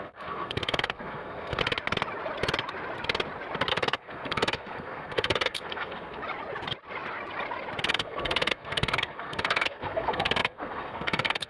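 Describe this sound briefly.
Hammer blows on wood, in short runs of two or three strikes with pauses between, nailing together a small wooden frame, over a steady background hiss.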